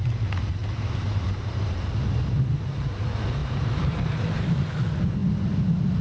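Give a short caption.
Truck driving along a road, a steady rumble of engine and road noise heard from the vehicle.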